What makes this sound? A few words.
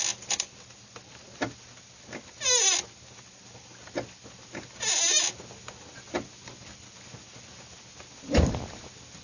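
clutch slave cylinder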